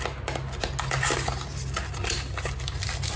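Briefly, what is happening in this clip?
Cardboard packaging being handled: a white card insert lifted out of the box and a small paper packet picked up, giving irregular clicks, taps and short rustles over a faint steady low hum.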